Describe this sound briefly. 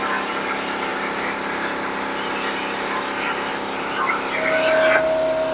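CNC plasma torch cutting 10-gauge steel plate.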